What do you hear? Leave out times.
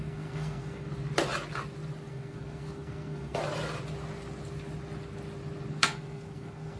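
Metal spoon knocking and scraping against a large aluminium pot as chopped pork intestines are stirred.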